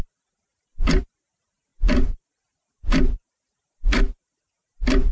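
Quiz countdown timer ticking like a clock: six short ticks, one a second, counting down the answer time.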